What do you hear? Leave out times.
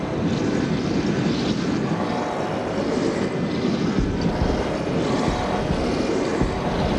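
Steady, loud rumbling drone from an overturned, smoking car wreck, with scattered faint crackles.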